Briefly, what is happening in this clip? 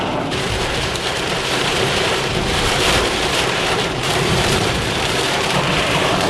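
Heavy downpour drumming on a car's roof and windshield, heard from inside the car.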